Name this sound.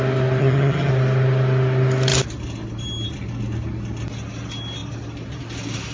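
elevator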